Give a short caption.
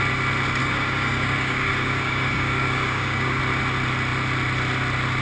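Vehicle engine running at a steady drone while driving over a rough forest dirt trail.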